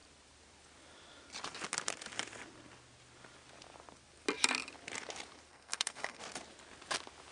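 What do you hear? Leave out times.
Bursts of gear-handling noise.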